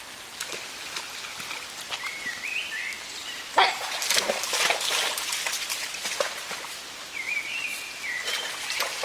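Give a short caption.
A pug and a Patterdale terrier splashing and paddling in shallow pond water.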